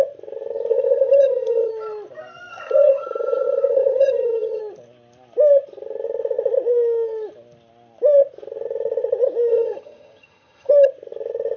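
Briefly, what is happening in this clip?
Caged barbary dove (Indonesian 'puter') cooing over and over, a deep voice that keepers call 'ngebas'.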